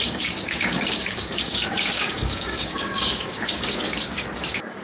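Raisins deep-frying in hot ghee, a dense sizzle and crackle, with a steel spoon stirring them in a wire strainer and an occasional knock. The sizzling drops away suddenly near the end.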